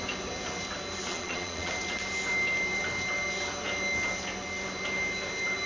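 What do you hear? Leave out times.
Roll-fed label printing press with UV, lamination and die-cutting units running steadily.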